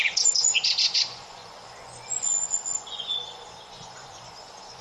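Birds chirping: a quick run of high, falling chirps in the first second or so, then a few fainter calls, over a steady outdoor hiss.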